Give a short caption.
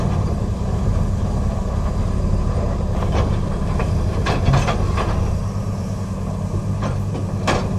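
Komatsu hydraulic excavator's diesel engine running steadily under load while its Xcentric Ripper, an eccentric-mass vibrating ripper attachment, works its tooth into rock. About eight sharp cracks and clanks of rock breaking and shifting are scattered through it.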